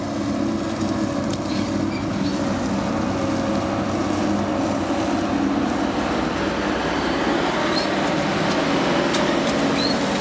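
Claas combine harvester with a maize header, running steadily: a constant drone of engine and machinery.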